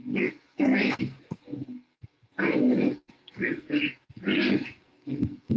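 A pet dog making short calls over and over, about ten in six seconds: a dog being a nuisance.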